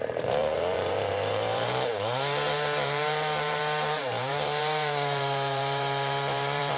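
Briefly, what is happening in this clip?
Chinese-made two-stroke chainsaw cutting into mahogany wood.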